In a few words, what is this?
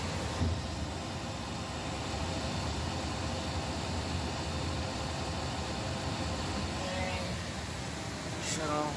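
hydraulic pump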